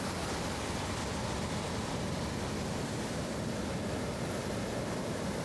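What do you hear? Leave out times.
Ocean surf washing onto a sandy beach: a steady, even rush of breaking waves and wash.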